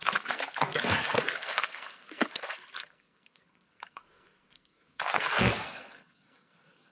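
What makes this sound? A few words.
fish splashing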